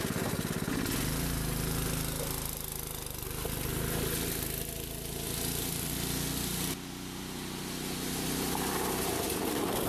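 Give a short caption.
Small 6 hp engine of a Yerf Dog off-road go-kart running and revving as the kart is driven, with sudden changes in level at several edits.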